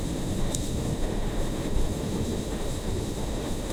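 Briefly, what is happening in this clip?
Iwatani Fore Winds Luxe Camp Stove gas burner running under a pot just after being lit: a steady low rushing of the flame.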